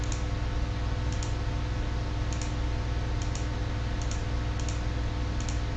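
Computer mouse clicking: faint, short clicks, mostly in quick pairs, about once a second, over a low steady hum.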